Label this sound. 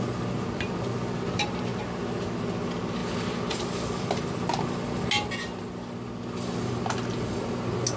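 ladle and pot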